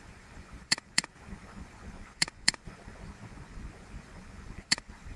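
Computer mouse clicking as folders are opened in a file dialog: six sharp clicks, four of them in two quick double-clicks, over a faint steady hiss.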